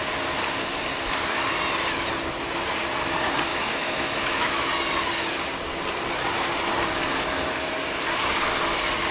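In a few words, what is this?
vacuum mop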